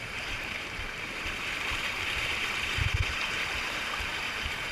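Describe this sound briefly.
Small sea waves washing and splashing over rocks and into shallow water, a steady rushing hiss that swells and fades.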